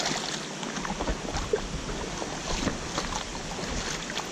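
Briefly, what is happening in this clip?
Shallow stream water splashing and lapping around a hand held in the water.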